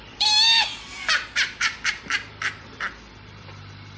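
A loud squawk lasting about half a second, then a run of short squeaky chirps, about three or four a second, that stops about three seconds in, over a steady low hum.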